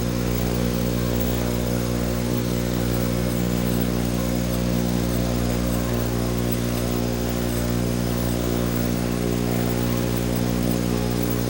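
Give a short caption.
Steady electrical hum with a stack of low overtones and a faint hiss, with no other sounds: the noise floor under silent home-movie footage.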